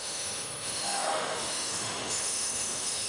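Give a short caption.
Steel wheels of a passing intermodal freight train squealing against the rail through a sharp curve: a steady high-pitched ringing, with lower squeals that swell and fade several times.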